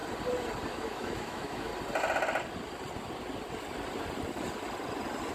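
Steady running of construction machinery: a JCB backhoe loader's diesel engine with a small drum concrete mixer turning beside it. About two seconds in comes a brief, louder buzzing burst.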